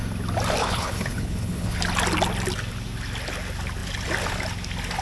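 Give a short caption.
Bare legs wading through a knee-deep stream.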